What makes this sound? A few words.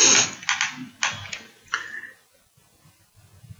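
clicks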